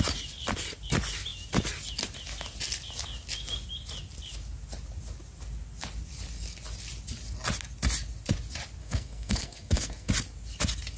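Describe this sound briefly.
Hand-digging in loose soil around a wild yam tuber: irregular scratching and scraping strokes as the earth is worked away.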